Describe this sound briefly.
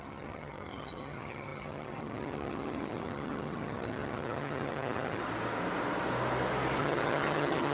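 Street ambience: a motor vehicle passes unseen.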